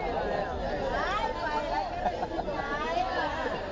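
Indistinct chatter of several people talking over one another, no single clear voice standing out.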